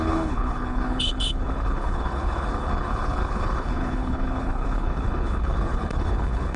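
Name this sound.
motorcycle engine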